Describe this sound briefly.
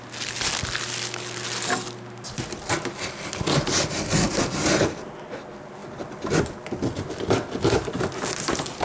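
Cardboard box and clear plastic wrapping being handled and pulled off a new gas pressure washer.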